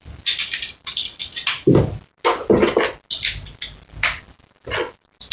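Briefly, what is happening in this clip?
Plastic Lego bricks clicking and snapping as they are handled and pressed onto a model by hand.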